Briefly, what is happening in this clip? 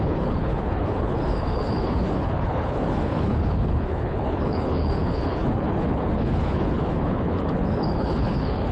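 Steady, loud low rumble of wind and city traffic on the waterfront.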